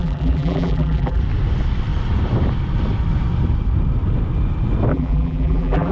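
Wind buffeting the microphone while riding: a steady low rumble with a few short, louder gusts.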